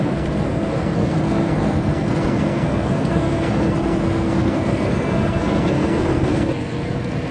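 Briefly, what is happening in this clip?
Vervaet self-propelled sugar beet harvester running steadily as it lifts beet, its engine and lifting gear making a continuous drone.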